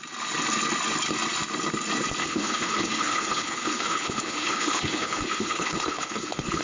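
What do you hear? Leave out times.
Popcorn popping in hot oil in a pan under a glass lid: faint sizzling with many quick sharp pops.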